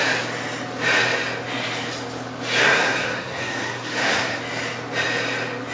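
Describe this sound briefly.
A woman's hard, audible breathing during double-arm kettlebell swings.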